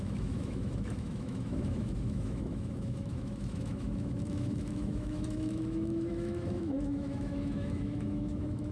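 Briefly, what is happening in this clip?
Car engine and road rumble heard from inside the cabin while driving, steady and low.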